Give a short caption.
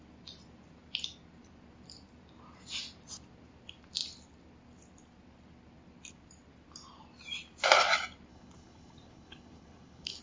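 Close-miked eating sounds of a person chewing roasted pumpkin and turmeric rice.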